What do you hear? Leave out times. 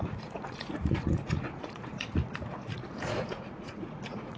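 Eating sounds of two people having watered rice by hand: wet squishing as fingers mix the rice in its water, chewing and mouth sounds, with scattered sharp clicks.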